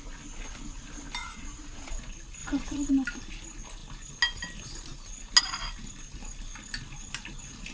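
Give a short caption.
Dishes and cutlery clinking and knocking now and then.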